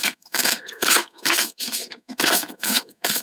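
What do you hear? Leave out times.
Playing-card-sized oracle and tarot cards being handled.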